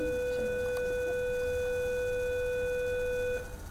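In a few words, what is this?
tone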